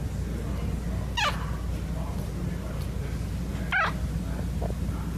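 Newborn Maltese puppy giving two short, high squeaks about two and a half seconds apart, each falling in pitch, over a steady low hum.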